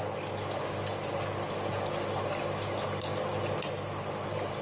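A few faint clicks of cutlery on plates during a meal, over a steady low hum.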